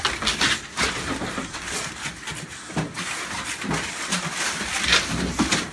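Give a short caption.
Several pit bull–type dogs breathing and sniffing close to the microphone, among irregular rustling and bumps from the phone being handled.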